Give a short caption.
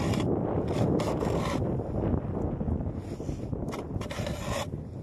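Hand-cranked ice auger boring into lake ice, its blades scraping and shaving the ice in a continuous rasp as it turns.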